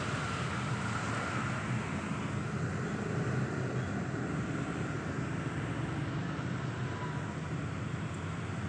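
Steady drone of an engine running, a constant low hum under an even hiss that neither rises nor falls.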